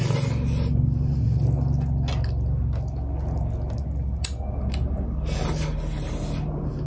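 Close-miked chewing and wet mouth sounds of rice and boiled mutton eaten by hand, with squishing as the fingers work rice on the plate. Short crackly bursts stand out about half a second in and again near six seconds, over a steady low hum.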